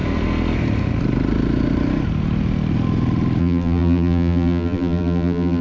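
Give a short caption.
Honda CRF250L's single-cylinder four-stroke engine running under way, its pitch rising and falling with the throttle.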